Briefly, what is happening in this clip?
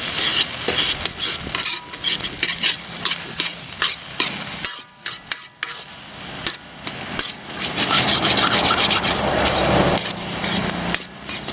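Chopped ridge gourd and egg sizzling in a dark metal kadai.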